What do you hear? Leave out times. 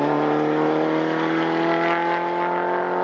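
Mitsubishi Lancer Evolution VIII rally car's turbocharged four-cylinder engine under hard acceleration, its pitch climbing and breaking again and again as it is taken up through the gears. A couple of sharp cracks come near the gear changes.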